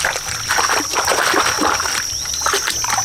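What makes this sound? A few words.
water splash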